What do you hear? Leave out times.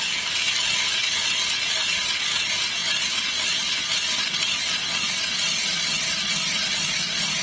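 Ice auger drilling a hole through river ice: a steady scraping of the cutting blades in the ice, unbroken throughout.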